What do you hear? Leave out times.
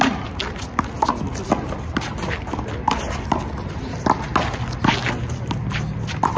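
Wall handball rally: sharp, irregular smacks of the small rubber ball being struck by hand, hitting the concrete wall and bouncing on the concrete court, mixed with players' sneaker footfalls.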